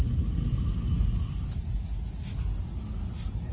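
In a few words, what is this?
wind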